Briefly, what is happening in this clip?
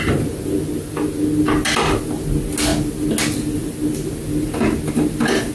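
Screwdriver turning screws out of a metal PC case frame.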